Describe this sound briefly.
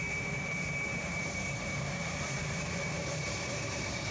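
Twin jet engines of an Airbus A320-family airliner running at taxi power as it rolls past.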